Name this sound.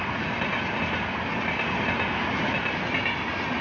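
train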